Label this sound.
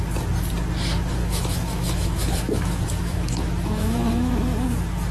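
room tone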